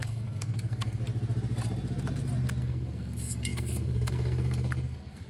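A motor vehicle engine running steadily close by, with a fast, even pulse, dropping away about four and a half seconds in. Sharp knocks of a heavy knife on a wooden chopping block come at irregular intervals over it.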